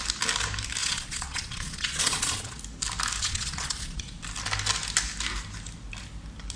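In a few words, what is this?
paper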